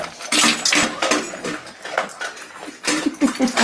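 Dogs eating from stainless steel bowls in raised feeders, with irregular clinks and crunches against the metal.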